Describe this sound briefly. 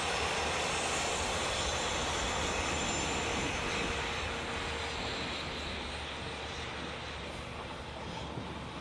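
Diesel locomotives hauling a passenger train past at a distance: a steady engine drone with a high, even whine.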